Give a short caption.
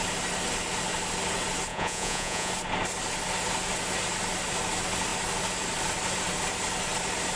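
Compressed-air paint spray gun hissing steadily as it sprays, the hiss cutting out briefly a few times, over a steady low hum.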